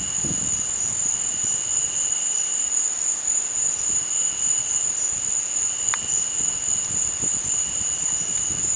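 Night insects trilling steadily in a high-pitched chorus over a low rumble, with one sharp click about two-thirds through; all sound cuts off suddenly near the end.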